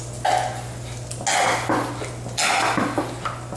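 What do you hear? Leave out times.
Kitchen utensils and dishes clattering.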